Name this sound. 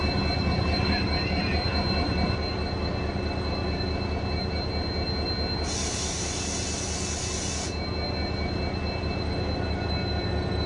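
diesel locomotive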